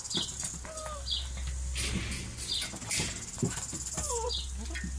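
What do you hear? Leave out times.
Borzoi puppies eating from stainless-steel bowls: lapping and chewing with sharp clinks now and then, a few short high squeaks from the puppies, and small birds chirping over and over in the background.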